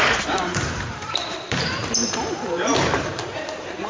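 Game sounds of a youth basketball game in an echoing gym: a basketball bouncing on the hardwood floor, with scattered knocks and spectators' voices.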